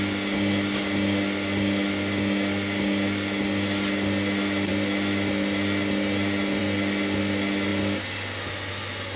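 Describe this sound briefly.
Samsung WF80 washing machine's drain pump running with a steady hum while the drum turns.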